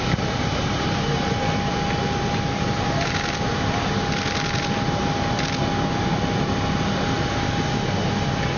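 A parked jet aircraft running on the apron: a steady, unbroken whine over a low rumble.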